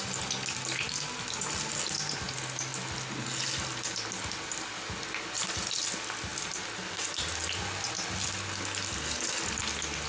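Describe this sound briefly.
Batter-coated cauliflower pakoda pieces deep-frying in hot oil in a kadai.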